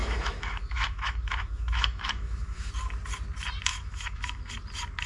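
Steel flywheel puller being twisted out of the threads of a just-removed magneto flywheel (rotor), with small metallic clicks about four times a second.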